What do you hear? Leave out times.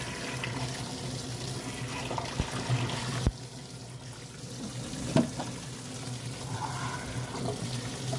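Top-loading washing machine running with its tub full of water: steady water sloshing and running over a pulsing motor hum, with a few sharp clicks or knocks. The owner takes the noise for a sign that the machine is broken.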